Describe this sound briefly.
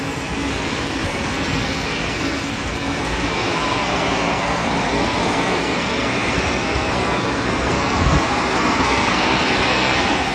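Steady background of distant engines and traffic.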